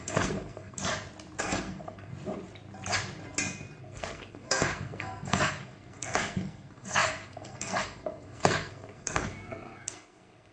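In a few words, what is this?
forks on bowl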